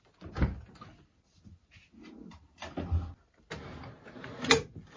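A fridge-freezer door is opened, then a plastic freezer drawer full of frozen packets is slid out. These make a series of knocks and clunks, loudest near the end as the drawer comes out.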